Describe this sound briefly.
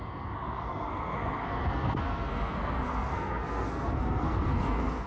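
Steady rumbling noise of a moving vehicle that slowly grows louder.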